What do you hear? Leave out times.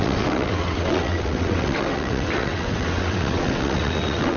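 A passenger train moving on the rails.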